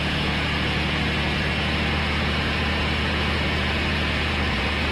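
Tata 697 (Mercedes OM 352-type) six-cylinder diesel engine driving a generator, running loud and steady under electrical load during a load check, with the alternator output near 49 Hz.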